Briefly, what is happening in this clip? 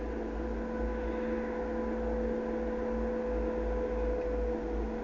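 Condor Rapide wave-piercing catamaran ferry's engines heard across the water as a steady drone with a constant hum, while it manoeuvres slowly. Wind rumbles on the microphone underneath.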